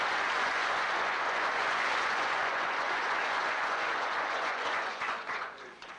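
Audience applauding a panelist's introduction, dying away near the end.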